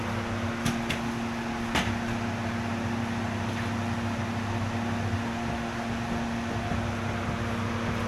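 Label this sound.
motor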